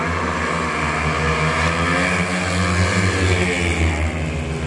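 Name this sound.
speedway motorcycle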